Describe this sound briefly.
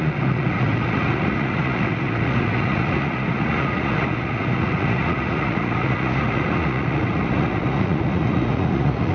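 Cabin noise of a Boeing 747-400's General Electric CF6 engines and rushing air, heard beside the wing. A steady roar.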